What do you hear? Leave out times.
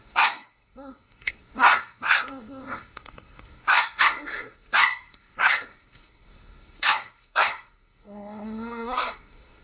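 Puppy barking in play, dozens of short high yaps in irregular quick runs.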